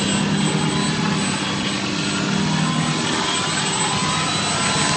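Motor and propeller of a remote-control flying lawnmower model aircraft, a faint steady hum with a thin high whine above it.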